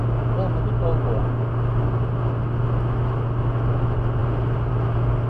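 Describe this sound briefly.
Steady road and engine noise heard inside a car's cabin at highway speed, about 110 km/h, with a constant low hum under the tyre and wind noise.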